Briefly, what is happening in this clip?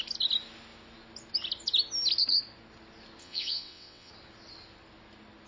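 Caged blue-headed robin singing: short phrases of rapid, high chirps and downward-sweeping notes, repeated again and again with brief pauses between them.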